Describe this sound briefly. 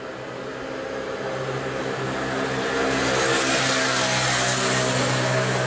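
A motor vehicle passing by.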